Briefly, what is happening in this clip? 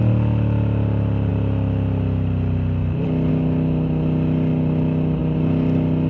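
Sport motorcycle engine heard on board, accelerating through the gears.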